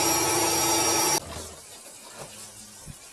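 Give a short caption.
Electric drain-cleaning machine running with a steady motor whine while clearing a sink drain line packed with debris.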